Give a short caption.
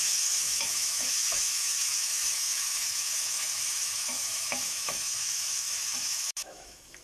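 Chopped onion and tomato sizzling in hot oil in a stainless steel kadai, a steady frying hiss, while a wooden spatula stirs with light scrapes and taps against the pan.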